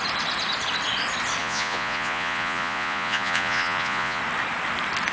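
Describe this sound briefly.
Mallard ducks quacking over a steady hiss of background noise.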